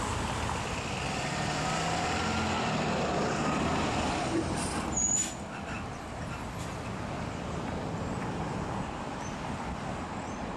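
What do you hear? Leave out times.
Road traffic at a busy intersection.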